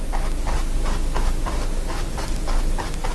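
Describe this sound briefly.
Paintbrush on stretched canvas.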